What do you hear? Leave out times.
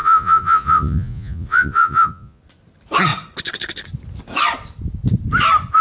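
Puppy yelping and whining.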